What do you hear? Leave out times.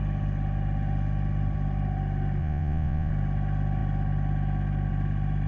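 Kubota L3010 compact tractor's diesel engine running steadily under load as it drags a box blade across the field.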